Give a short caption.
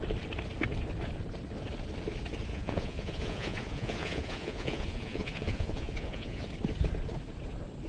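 Wind buffeting the microphone and rolling trail noise from a bike being ridden on dirt, with scattered clicks and rattles.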